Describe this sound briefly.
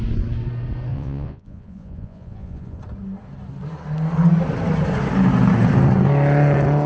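Several rally cars driven hard on a gravel stage, among them a Mitsubishi Lancer Evolution and a Subaru Impreza with turbocharged four-cylinder engines: each engine revs high, drops and climbs again through gear changes as the car slides past.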